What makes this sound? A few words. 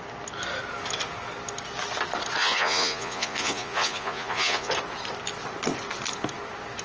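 clicks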